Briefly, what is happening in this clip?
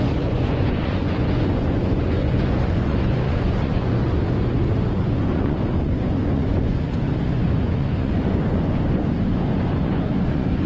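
Dirt bike engine running steadily at cruising speed, with wind rushing over the microphone and the engines of other dirt bikes and quads riding close by.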